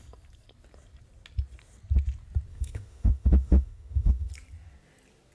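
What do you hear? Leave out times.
Crunching and chewing on a crisp chip close to the microphone, in three bouts of bites and chews with short pauses between.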